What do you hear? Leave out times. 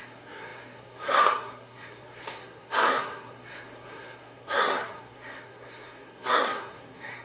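A man breathing hard while swinging a 40 kg kettlebell.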